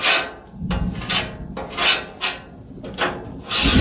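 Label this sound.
griddle scraper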